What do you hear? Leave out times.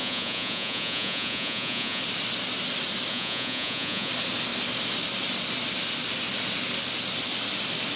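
Compressed-air paint spray gun spraying epoxy primer: two short trigger bursts.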